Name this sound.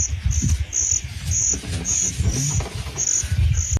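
insect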